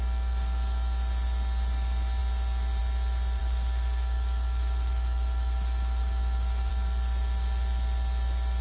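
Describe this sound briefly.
Steady electrical hum and hiss: a strong low mains hum under a fixed set of thin whining tones, unchanging throughout.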